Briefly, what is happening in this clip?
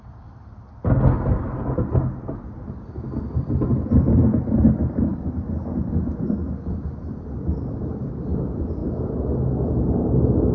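Thunder from a close lightning strike.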